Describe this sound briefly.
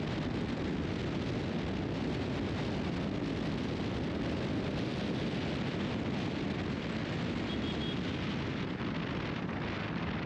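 Wind rushing over the microphone on a moving Yamaha R15 V3, its 155 cc single-cylinder engine running under it at road speed.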